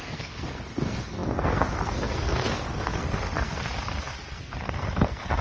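Wind buffeting the microphone over the rush and splash of the sea along a sailboat's bow as it sails under way.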